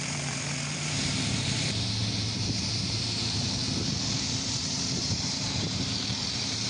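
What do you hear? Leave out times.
Pressure washer's engine running steadily while a rotary surface cleaner sprays water across concrete, a continuous high hiss over the engine hum.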